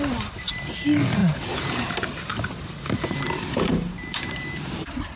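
Someone climbing out of a car: a series of sharp clicks and knocks from the car door and its latch being opened and shut, with a faint high beep sounding on and off.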